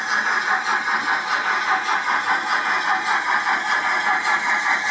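H0-scale model steam locomotive of class BR 85 chuffing as it runs, the steam beat played through its small onboard speaker as a steady, quick rhythm of hissy exhaust beats.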